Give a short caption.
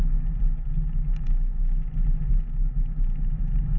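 Steady low rumble of wind buffeting the microphone and rolling noise while riding along a paved trail.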